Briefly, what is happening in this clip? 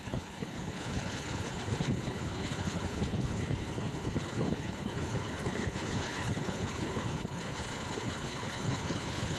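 Motorcycle riding at road speed: the engine running steadily under heavy wind buffeting on the microphone.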